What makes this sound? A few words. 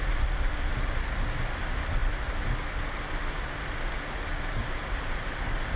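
vehicle engine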